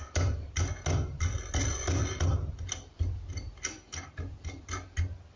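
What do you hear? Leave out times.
Handling noise of a homemade wooden bar clamp: wooden bars and boards knocking and sliding against each other, with irregular clicks and taps as wing nuts are run down the threaded steel rods.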